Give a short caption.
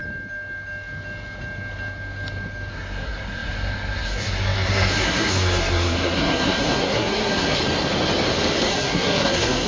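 Via Rail F40PH-2 diesel locomotive approaching a level crossing, sounding its horn in two long stretches with a short break between them, its engine and wheels getting louder. A steady ringing tone of the crossing signal bell runs underneath.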